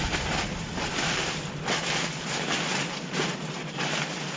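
Rain poncho rustling and crinkling in quick, irregular strokes as it is pulled on and adjusted.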